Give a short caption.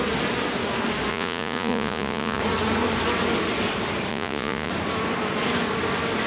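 Honeybees buzzing steadily around their hive, the even hum of many wings together.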